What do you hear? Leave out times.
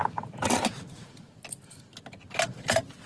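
Hard plastic clicking and rattling in bursts as the lens-and-reflector plate is worked off the front of an LED PAR can.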